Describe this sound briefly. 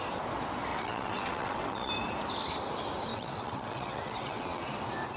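Small songbirds chirping and calling in many short, high notes and brief trills.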